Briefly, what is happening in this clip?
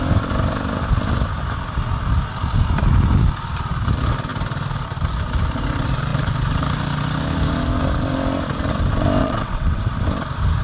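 Enduro motorcycle engine running on an off-road trail ride.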